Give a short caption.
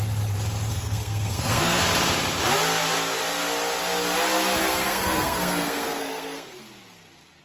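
Drag car's engine held at a loud, steady low drone on the starting line.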